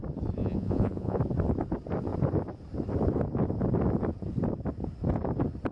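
Wind buffeting the microphone: an uneven, gusty rumble that surges and drops irregularly.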